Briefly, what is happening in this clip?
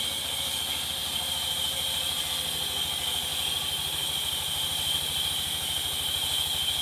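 Sawmill band saw running with a steady high whine, cutting rain tree wood in two passes.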